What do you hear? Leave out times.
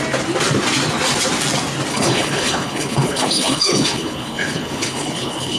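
Toy poodle puppies scampering and tussling on a playpen's floor mats: scattered light patter and soft scuffling knocks.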